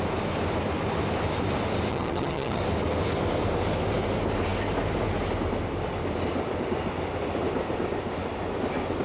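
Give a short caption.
Long freight train of container wagons (the onion train) rolling past on a curving track.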